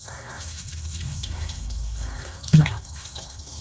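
Water sprinkling steadily from the rose of a plastic watering can onto a soil bed of freshly planted watercress, heavy watering to keep the bed soaked. A short low thud about three seconds in and another at the end.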